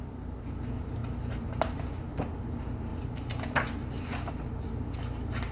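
A paperback picture book being handled and opened, its pages turned: a few soft clicks and rustles over a steady low room hum.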